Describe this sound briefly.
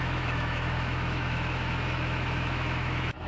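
Mahindra 415 DI tractor's four-cylinder diesel engine running steadily while pulling a spring-tine cultivator through soil.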